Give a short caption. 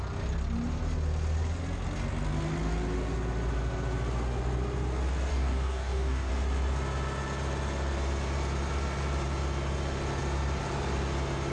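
Ursus C-360 tractor's four-cylinder diesel engine running steadily under load while pulling a field cultivator, heard from inside the cab.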